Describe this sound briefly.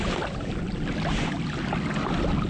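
Wind rumbling on the microphone with small lake waves lapping at a stony shore, steady throughout, with a few faint ticks.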